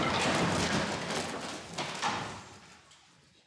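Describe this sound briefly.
Stacked cardboard boxes crashing down.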